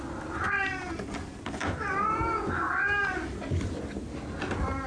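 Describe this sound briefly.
Norwegian Forest Cat kitten mewing: a handful of short, high mews.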